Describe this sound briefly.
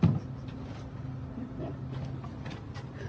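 A cat's paws and claws knocking and scrabbling against a wooden cabinet and its glass front: a few scattered knocks.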